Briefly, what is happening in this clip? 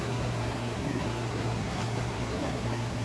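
Steady industrial noise of a heat-treatment shop with its furnaces and machinery running.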